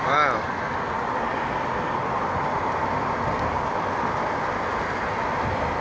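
Steady road and wind noise of a moving car heard from inside, with a brief voice in the first half-second.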